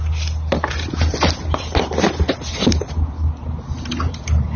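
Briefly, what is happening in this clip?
Handling and movement noise: irregular rustles and sharp clicks.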